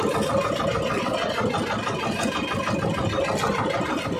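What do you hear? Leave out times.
Small fishing boat's engine running steadily at an even pitch.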